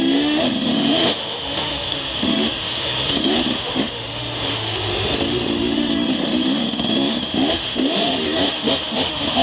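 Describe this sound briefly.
Enduro motorcycle engine heard from on the bike itself, revving up and falling back again and again as it is ridden hard along a dirt trail, with a steady hiss over it.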